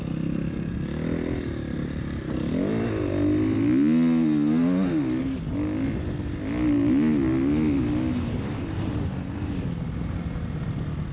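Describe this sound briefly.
KTM 350 EXC-F's single-cylinder four-stroke engine being ridden hard, its pitch rising and falling with the throttle and gear changes.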